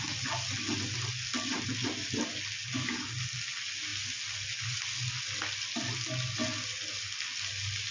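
Sliced onions and greens sizzling in hot oil in a wok, with a spatula stirring and scraping through them now and then. A low steady hum runs underneath.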